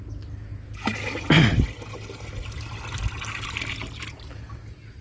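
Liquid poured from a rubber bucket into a partly filled plastic drum. It starts gushing about a second in with a loud splash, runs on for about three seconds, then stops.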